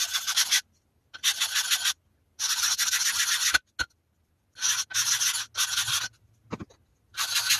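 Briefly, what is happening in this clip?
An Apex-format sharpening stone's edge being rubbed with rocking strokes on a wet gabbro granite lapping plate in silicon carbide slurry, rounding off the stone's chamfers.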